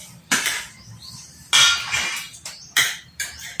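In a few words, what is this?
cutlery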